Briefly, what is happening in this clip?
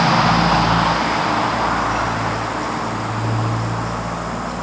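A motor vehicle going by.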